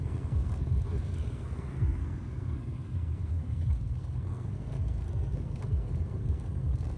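Steady low rumble of a motor vehicle on the move.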